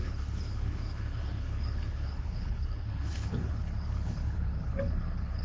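Cummins diesel pickup engine idling with a steady low rumble while the truck backs up slowly toward a trailer hitch.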